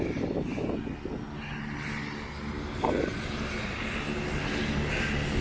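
Wind buffeting the microphone at first, giving way to an engine running steadily at an even pitch.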